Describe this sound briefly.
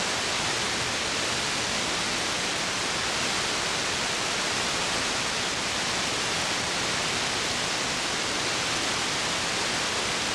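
Steady static hiss from an SDRplay RSP1 software-defined radio receiving AM on the 125.575 MHz aircraft-band channel while nothing is being transmitted: the dead air between air traffic control transmissions.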